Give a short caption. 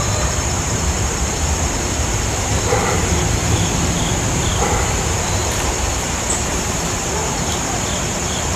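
Steady high-pitched drone of insects singing, with scattered faint short chirps and a low background rumble.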